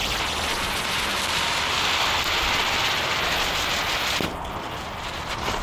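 The fuse of a ground spinner firework hisses steadily as it burns. About four and a half seconds in there is a single sharp pop as the firework lights, followed by a quieter fizz.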